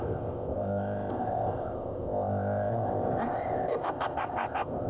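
Small two-stroke engine running at high revs, its pitch sagging and climbing back twice, with a quick run of sharp clicks about three and a half seconds in.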